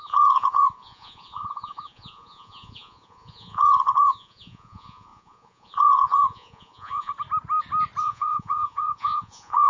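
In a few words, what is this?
dove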